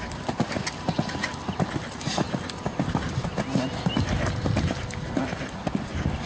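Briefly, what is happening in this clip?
Horse cantering on a sand arena.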